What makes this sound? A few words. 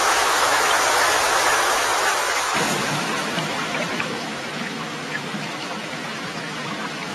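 stream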